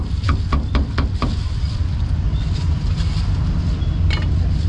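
A knife chopping grilled meat in a rapid run of strokes, about five a second, stopping after about a second and a half, with one more chop near the end. A steady low rumble runs underneath.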